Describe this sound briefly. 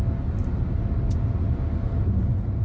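Car driving along a highway: a steady low drone of engine and road rumble.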